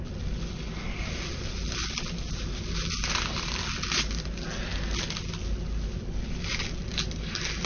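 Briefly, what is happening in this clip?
Plastic wrap crinkling and tearing as it is pulled, stretched and pressed over a face, in irregular crackles that come and go.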